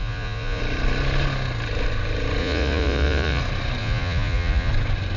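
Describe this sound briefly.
Husqvarna 701 Enduro's single-cylinder four-stroke engine running at low revs while riding a dirt track.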